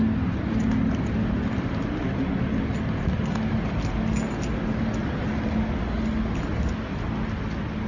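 Footsteps of someone walking in flip-flops on brick paving, with scattered light high clicks and jingling, over a steady street background.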